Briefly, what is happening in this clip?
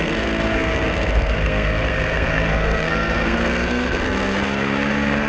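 Triumph Street Triple R 675 cc inline-three with Arrow exhausts run without baffles, at full throttle on track: the engine note climbs with speed and steps through several upshifts.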